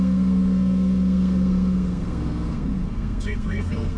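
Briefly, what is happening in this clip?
Cammed LS 5.3 V8 in a pickup, heard from inside the cab as it accelerates.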